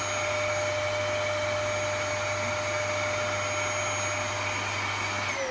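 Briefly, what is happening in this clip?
Dyson cylinder vacuum cleaner running with a steady whine.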